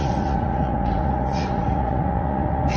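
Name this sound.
breathing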